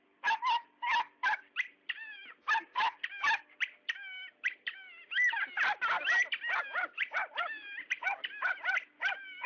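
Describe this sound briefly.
A small dog barking and yipping in rapid runs of short, high-pitched barks, with a couple of brief pauses.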